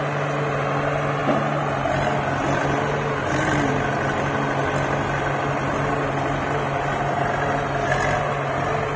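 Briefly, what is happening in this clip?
Diesel engines of a backhoe loader and a farm tractor running steadily.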